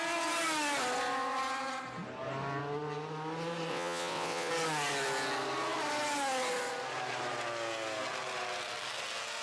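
800cc four-cylinder MotoGP racing motorcycles passing at speed, more than one engine note overlapping. The engine pitch climbs and drops again and again as the riders shift gears and brake for the corner.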